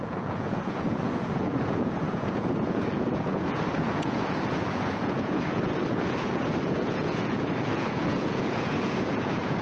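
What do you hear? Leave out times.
Wind rushing over the camera's microphone and the tyre and road noise of a moving car, a steady noise with no breaks.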